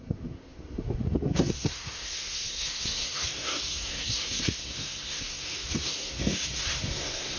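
A loud, steady hiss that starts suddenly about a second in, with scattered low thumps before it.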